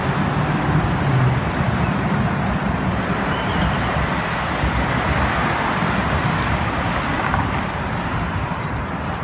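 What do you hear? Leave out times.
Steady road traffic noise from cars on a multi-lane road, with no single distinct event.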